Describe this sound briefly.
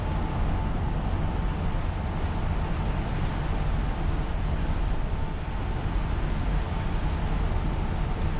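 Inside the cab of an Isuzu Erga route bus driving on a rain-soaked road: steady engine and drivetrain rumble with the hiss of tyres on wet tarmac and a faint steady whine.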